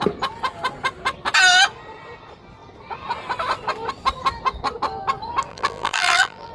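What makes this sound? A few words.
chicken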